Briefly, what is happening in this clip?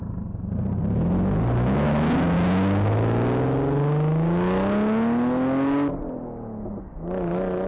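Lexus IS300's 2JZ straight-six exhaust under hard acceleration as the car pulls away.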